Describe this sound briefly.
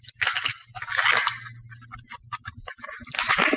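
Plastic bag packaging crinkling in several short bursts as a plastic wedge tool is unwrapped, over a faint steady low hum.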